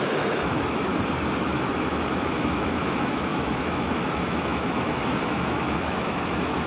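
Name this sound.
stream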